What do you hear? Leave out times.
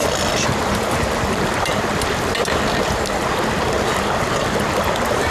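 Wood fire crackling: a few sharp pops.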